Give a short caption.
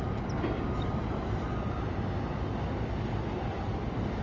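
Steady low rumble of outdoor harbour noise.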